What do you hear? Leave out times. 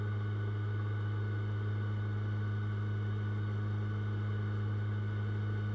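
Ferrari 488 GT3's twin-turbo V8 running at a steady, low engine speed, heard from inside the cockpit.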